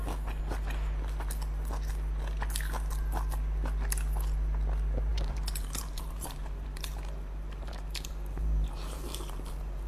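Close-up eating sounds: a person biting and chewing soft steamed buns dipped in sauce, with many short wet mouth clicks and smacks. A steady low hum runs underneath.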